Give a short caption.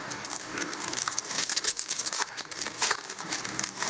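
Foil wrapper of a trading-card pack crinkling and crackling as it is torn open and handled.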